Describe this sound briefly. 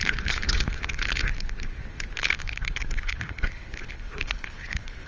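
Strong wind buffeting an action camera's microphone in gusts, with many small crackling clicks of rain striking the camera.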